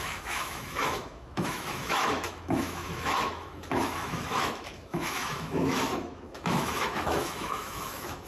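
Microfiber cloth wiping across freshly hung wallpaper: a run of short rubbing swishes, roughly one a second, with a couple of sharp knocks a little after the middle.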